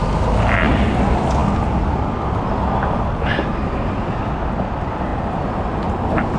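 Steady low rumble of passing road traffic, with two brief faint squeaks, one about half a second in and one midway.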